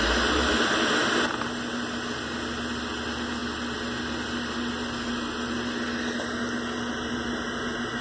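A 1986 Montgomery Ward 13-inch colour TV just switched on, hissing with static from its speaker over a steady low hum. There is a brief low rumble in the first second, and the hiss drops in level about one and a half seconds in.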